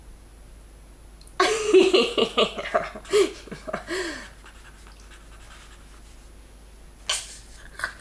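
A person's wordless vocal sounds: a run of pitched cries whose pitch slides downward, then after a pause a sudden start and a breathy, hissing stretch.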